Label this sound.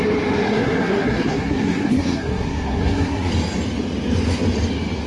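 train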